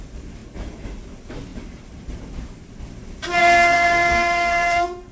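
ED4M electric train's horn sounded in one steady blast of about a second and a half, past the middle, as a warning to a person walking by the track ahead. Under it, the train's running rumble.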